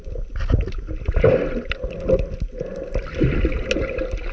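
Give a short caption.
Muffled underwater sound picked up by a camera held below the surface in shallow water: water sloshing and gurgling that swells and fades, with scattered sharp clicks.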